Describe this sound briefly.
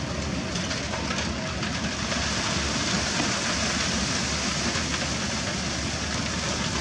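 Kobelco SK200-10 hydraulic excavator's diesel engine running steadily under load as it swings and dumps rock into a dump truck.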